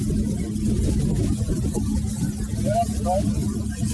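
Motorboat engine running at speed, a steady low rumble and hum, with wind buffeting the phone's microphone.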